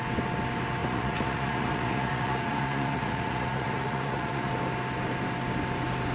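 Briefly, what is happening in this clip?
Heavy lifting crane working.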